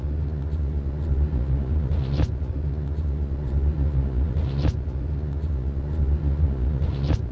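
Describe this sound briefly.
Steady low rumble of a moving vehicle heard from inside.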